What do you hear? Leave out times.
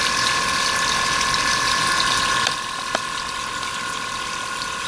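Air-gate pump of a boat's floating barnacle-barrier enclosure running with a steady whine over water bubbling and trickling as air escapes from the rear of the enclosure.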